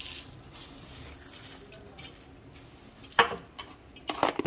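Sugar poured from a steel bowl into a non-stick pan of coconut paste, with a soft hiss. Then a wooden spatula knocks and scrapes against the pan in a few sharp clicks, first about three and a half seconds in and again in a cluster near the end.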